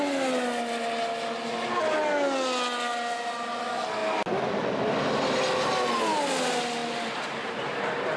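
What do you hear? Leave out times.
Formula 1 cars' turbocharged V6 hybrid engines passing close by several times, their engine notes dropping in steps as the cars brake and downshift, with short rises as they accelerate away.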